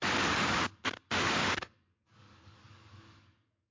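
Loud bursts of static from a wireless microphone hit by interference on its radio frequency: three sharp hisses within the first two seconds, the middle one brief, then a quieter stretch of hiss that cuts off.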